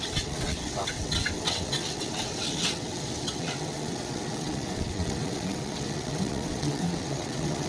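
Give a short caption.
Fried rice sizzling in a large steel wok while a long-handled steel spatula scrapes and clanks against the pan.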